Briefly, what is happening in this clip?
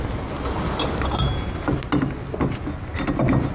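Irregular light metallic clicks and clinks as the steel U-shaped retaining clips of a rear brake wheel cylinder are worked and slid out from behind the backplate.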